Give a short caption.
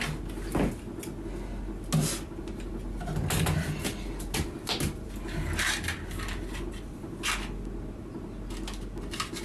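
Irregular clicks, knocks and rattles of a wire-mesh cage door being handled and fitted by hand into a wooden frame.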